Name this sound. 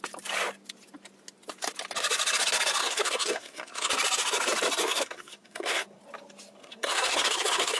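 handsaw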